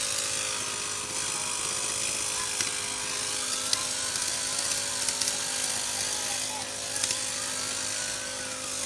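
A small engine running at a steady pitch under a steady hiss, with a few sharp cracks here and there.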